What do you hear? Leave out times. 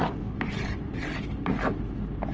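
Silicone spatula scraping and knocking against a plastic mixing bowl while stirring flour and cornstarch into a soft cookie dough, in irregular short strokes.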